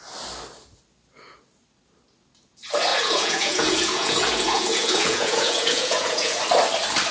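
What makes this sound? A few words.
washing machine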